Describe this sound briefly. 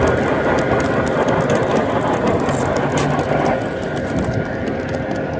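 G-scale garden model freight train rolling past on its track, its wheels clicking quickly and unevenly over the rail joints. The rolling noise fades as the wagons move away.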